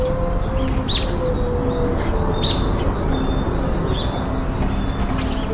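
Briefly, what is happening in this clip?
Many birds chirping and twittering in quick, overlapping calls, with a few sharper, louder chirps standing out, over a steady low rumble.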